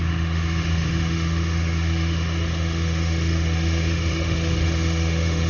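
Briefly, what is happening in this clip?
Riding lawn mower engine running steadily as it mows.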